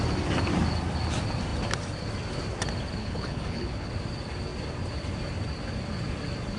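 Crickets chirping in a steady, continuous high trill, with two sharp clicks about one and a half and two and a half seconds in.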